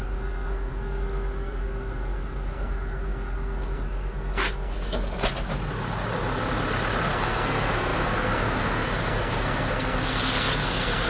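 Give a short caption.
Tractor diesel engine running steadily, with several sharp clicks.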